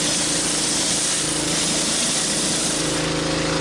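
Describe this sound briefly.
Pressure-washer engine running steadily under the hiss of a 14-inch Whirl-a-Way rotary surface cleaner spraying water onto concrete.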